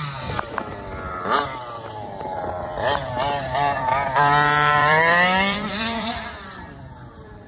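Primal RC Raminator large-scale RC monster truck with a gas two-stroke engine, revving up and down as it drives. It is loudest with a long rising rev about halfway through, then falls away and fades near the end.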